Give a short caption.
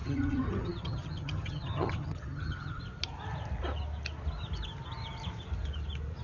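Chickens clucking in the yard, with many short high falling peeps throughout and a few lower falling calls, over a low steady rumble.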